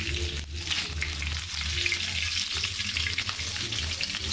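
Whole fish frying in a pan of hot oil, sizzling and crackling steadily as pieces are lifted out with tongs, over a steady low rumble.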